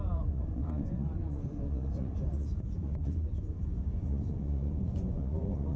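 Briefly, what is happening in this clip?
Cabin noise of an ETR 460 electric tilting train running at speed: a steady, loud low rumble from the running gear and the rails. Voices are heard briefly now and then over it.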